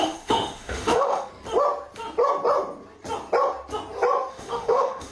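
Barking from a battery-powered plush toy dog: a quick, evenly spaced run of about ten short barks.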